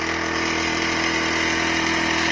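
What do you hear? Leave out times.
Small four-stroke engine of a Honda backpack power sprayer.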